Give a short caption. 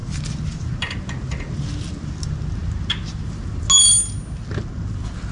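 Light clicks and handling noises of metal tools and parts during brake bleeding.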